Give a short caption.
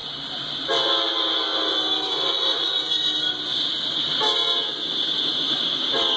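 Norfolk Southern diesel locomotive's air horn sounding a series of blasts as the train passes through a grade crossing.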